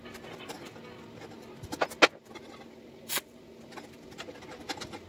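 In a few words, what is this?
welding arc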